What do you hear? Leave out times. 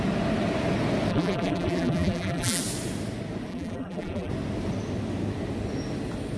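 An express passenger train hauled by a WAP-1 electric locomotive runs past, its coaches rolling by in a steady low rumble of wheels on rails.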